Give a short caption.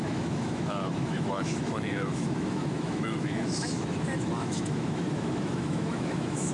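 Steady cabin noise of a Boeing 787 airliner in cruise, the engines and airflow making an even low roar, with faint voices and a few light ticks over it.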